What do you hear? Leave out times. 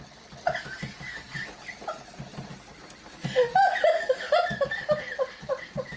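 People laughing, in several bursts with quieter spells between.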